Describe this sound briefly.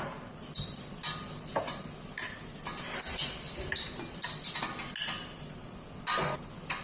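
Irregular light taps and clicks of a wooden rolling pin and dough on a countertop as small dough balls are rolled out.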